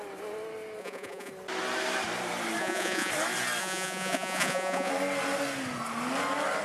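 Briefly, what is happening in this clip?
Rally car engines revving hard, the pitch climbing and dropping through gear changes and lifts, with some tyre squeal.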